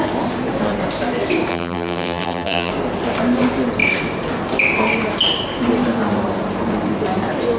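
Several people talking at once in a large hall, a steady jumble of voices, with a few short high squeaks around the middle.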